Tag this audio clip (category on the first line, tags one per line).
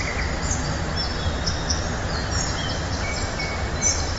Soundscapes > Nature
modified-soundscape
soundscape